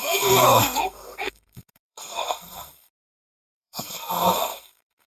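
A sleeping woman snoring: one long, loudest snore at the start, then three shorter ones about every two seconds, with silence between them.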